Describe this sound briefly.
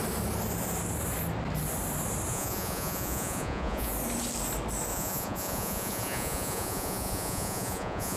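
Aerosol spray-paint can hissing in long strokes, broken by many short pauses, with the replacement nozzle now spraying cleanly. A steady low rumble runs underneath.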